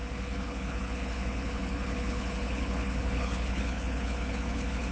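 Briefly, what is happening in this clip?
Tugboat's engine machinery running steadily: a deep, constant drone with a steady hum on top.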